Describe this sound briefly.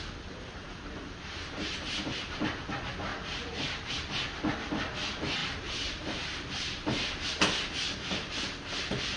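Curry chicken simmering in a covered pot.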